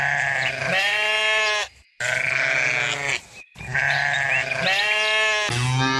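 A goat bleating: three long, drawn-out calls of about two seconds each, one after another. Near the end a deeper, louder cow moo begins.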